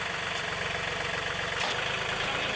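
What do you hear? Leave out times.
John Deere 3033R compact tractor's three-cylinder diesel engine running steadily.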